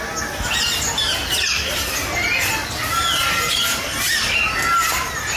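A flock of green parakeets calling in an aviary: many short squawks and chirps from different birds overlapping throughout.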